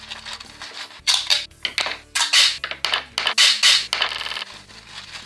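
Newspaper crinkling and rustling as it is folded and pressed around an axe head, in a run of loud, irregular crackles from about a half to four and a half seconds in that ends with a short buzzing rasp.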